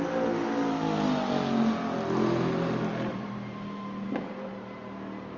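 Bentley Continental GT3 race car's twin-turbo V8 passing by at speed, its engine note sliding down in pitch as it goes past and away, loudest about one and a half seconds in. A single sharp crack comes about four seconds in.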